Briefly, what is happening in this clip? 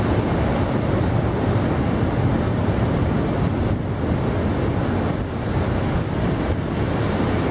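Heavy surf breaking and surging over boulders on a rocky shore: a loud, steady wash of churning water.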